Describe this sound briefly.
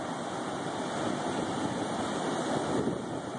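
Big storm surf breaking and washing up the beach: a steady rushing noise without separate crashes standing out.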